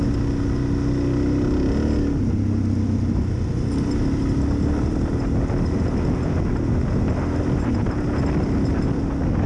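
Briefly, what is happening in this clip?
Dual-sport motorcycle engine running at riding speed, heard from on the bike, under a constant rush of wind and tyre noise on gravel. The engine note shifts up and down a few times as the throttle is eased and opened.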